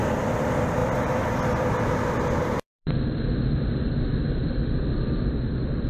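Loud, steady engine-room machinery noise. It breaks off for a moment about two and a half seconds in and comes back duller, with a low hum underneath.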